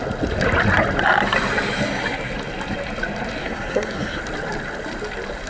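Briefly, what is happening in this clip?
Scuba diver breathing through a regulator underwater.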